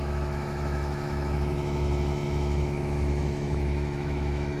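Septic vacuum tanker truck running at a steady speed: an even engine hum with a low throb pulsing regularly underneath.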